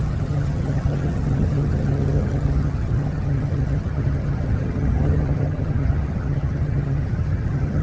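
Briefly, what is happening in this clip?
Steady road and engine rumble heard from inside a moving car.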